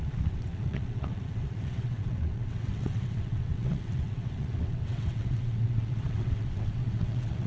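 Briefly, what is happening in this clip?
Hanna Sherman car wash tunnel's foam wraps and cloth curtains scrubbing and slapping over a car's body and windshield, heard from inside the cabin as a steady low rumble with scattered light knocks.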